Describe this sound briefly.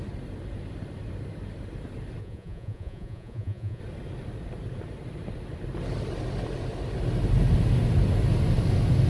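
Car cabin noise while driving on a wet road.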